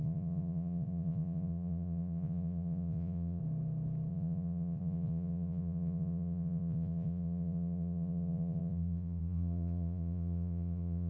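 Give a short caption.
Subaru BRZ's flat-four boxer engine with a catless, straight-piped exhaust, heard from inside the cabin while driving: a loud, steady droning exhaust note. It holds one pitch.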